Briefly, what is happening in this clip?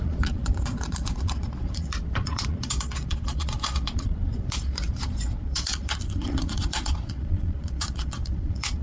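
Scattered clicks and small knocks of a 2.5-inch hard drive and SSD being handled in an open laptop's drive bay, plastic and metal parts tapping together while the SSD is fitted and screwed in with a screwdriver. Five or so louder knocks come through it.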